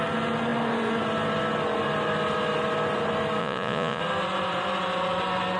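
FPV quadcopter's brushless motors and propellers whining in flight, the pitch sagging and rising gently with the throttle over a steady rushing hiss.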